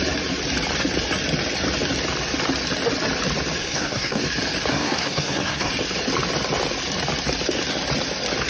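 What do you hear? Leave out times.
A swarm of small battery-powered self-righting toy cars running together inside a cardboard box: a steady whir of many tiny motors and wheels on cardboard, with constant small rattles and knocks as the plastic cars bump into each other and the box walls.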